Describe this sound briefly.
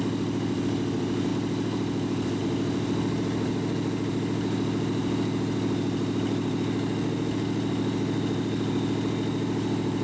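Engine idling steadily while it drives a York AC compressor converted to pump air, filling the air tank as the pressure builds.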